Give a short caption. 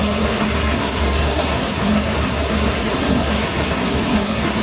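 Coleman 533 pressurised gasoline stove burning at its burner.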